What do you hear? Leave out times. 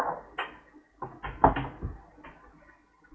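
Light handling noises of cables and small objects on a workbench.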